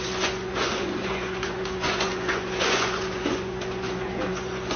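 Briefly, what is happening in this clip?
Plastic freezer bags crinkling and rustling as frozen chicken breasts are handled and dropped into them.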